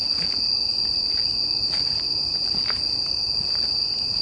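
Steady, high-pitched chorus of night insects, with a few soft footsteps on the path.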